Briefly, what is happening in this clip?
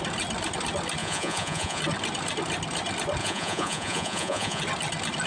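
Straight-stitch treadle sewing machine running steadily for free-motion embroidery, its needle and mechanism making a rapid stitching clatter.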